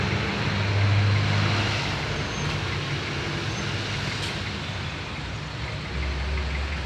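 Street traffic: a heavy truck's engine running as it drives through the crossing, louder about half a second in, with cars passing.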